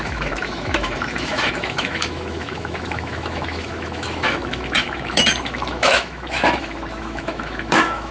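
A flat steel spatula stirring thick simmering curry in a steel kadai: a soft bubbling and scraping, with several sharp clinks of the spatula against the pan in the second half.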